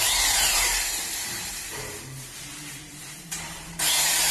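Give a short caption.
Electric hand drill boring holes into a door to fit a rim deadbolt. It runs in about six bursts, each starting sharply and easing off, with the pitch sweeping as the bit works through.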